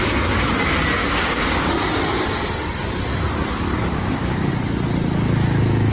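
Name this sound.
jet airliner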